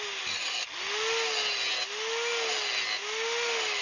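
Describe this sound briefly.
Electric angle grinder with a sanding disc grinding a steel knife blade forged from a leaf spring, the disc scraping against the metal.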